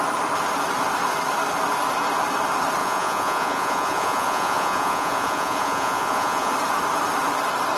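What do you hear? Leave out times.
Manual centre lathe running steadily, its motor and gears giving a constant mechanical whine.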